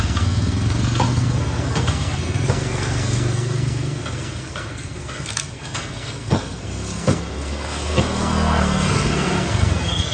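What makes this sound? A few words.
street traffic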